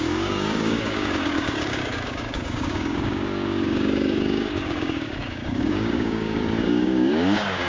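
Motorcycle engine under way with its carburetor freshly tuned, the pitch rising and falling as the throttle opens and closes. There is a quick rev up and back down near the end.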